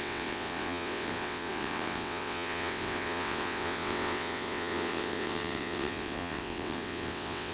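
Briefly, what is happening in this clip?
Steady road noise of a vehicle driving on a wet road: tyres hissing on water and wind rushing past, with a faint engine hum.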